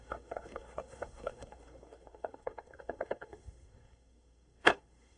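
Quarter-inch nut driver turning screws into the plastic dispenser panel: a quick run of small, irregular clicks and creaks for about four seconds. A single sharp click about four and a half seconds in.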